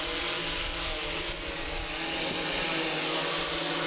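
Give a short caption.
DJI S1000 octocopter's eight electric motors and propellers hovering in flight: a steady, multi-tone buzzing hum.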